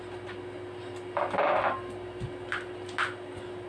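Cutlery clattering against plates at a dinner table: one louder clatter about one and a half seconds in, then two short clinks, over a steady low hum.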